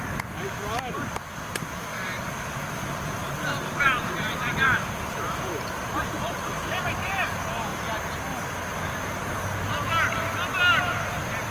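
Distant shouts and calls from soccer players on the field, coming in short bunches, over a steady low rumble.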